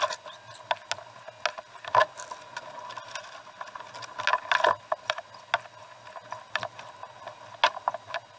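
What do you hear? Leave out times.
Open canoe being paddled: paddle strokes in the water and knocks against the hull, heard as irregular clicks and taps over a thin, steady hiss with no low end.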